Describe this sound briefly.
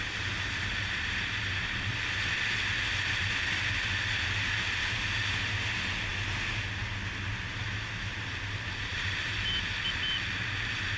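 Wind rushing over an action camera on a moving motorcycle, with the steady low hum of a Honda Dazzler's 150 cc single-cylinder engine cruising underneath. A few faint, short high chirps come through now and then.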